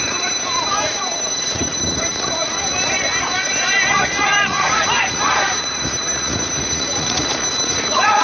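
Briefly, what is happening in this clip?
Players and spectators shouting and calling across an open football ground, with two short whistle blasts.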